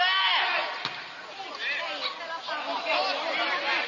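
Men shouting and calling out on a football pitch, with one loud shout over the first second and scattered calls after it. A single sharp knock about a second in.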